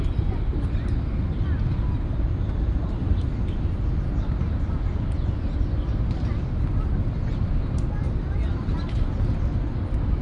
National Taiwan University, Taipei City - Next to the ecological pool
At the university, Bird sounds, Goose calls, pigeon